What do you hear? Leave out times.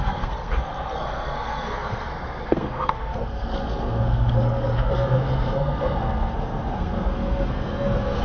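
A car driving slowly, heard from inside the cabin: a steady low engine and road rumble with tyre noise.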